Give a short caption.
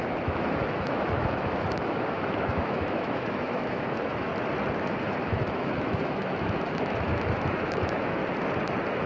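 Floodwater rushing steadily along a flooded street, an even rushing noise with a low, uneven rumble underneath.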